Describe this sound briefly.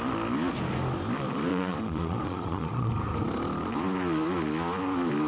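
Race ATV engine revving hard and backing off over and over as the quad is ridden around a motocross track.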